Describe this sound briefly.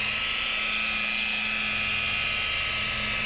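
DeWalt rotary polisher with a wool pad running steadily while cutting compound on car paint, its whine wavering slightly in pitch under load.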